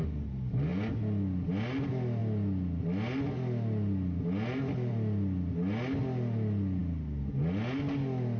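2008 Toyota Tacoma's 4.0 L V6 revved repeatedly while standing still, seven quick throttle blips to about 5,000 rpm, each rising fast and dropping back to a lower speed, heard from inside the cab. The engine revs freely and evenly, which the seller calls running great.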